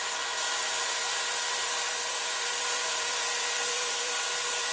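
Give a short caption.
Handheld router serving as the spindle of a home-built CNC machine, running steadily with a high whine and hiss while it machines a white door-trim block.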